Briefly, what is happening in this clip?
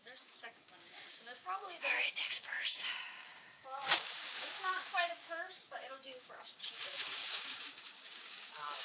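Rustling and handling noise as a handbag and items from a plastic bin are moved about, with a couple of sharp clicks, under quiet, indistinct talking.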